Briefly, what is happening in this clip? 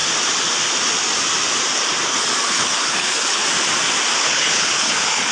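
Small waterfall pouring over rocks into a stream pool.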